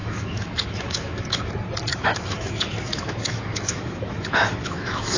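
Close-miked eating sounds: chewing with many small, irregular wet mouth clicks and smacks, over a low steady hum.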